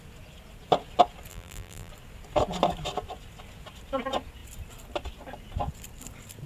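Short animal calls, several brief ones scattered in small groups, over a quiet background.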